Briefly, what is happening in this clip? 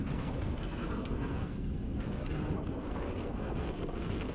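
Steady rush of wind over the microphone during a fast mountain bike descent on a dirt trail, mixed with tyre noise and frequent small rattles and knocks from the bike over bumps.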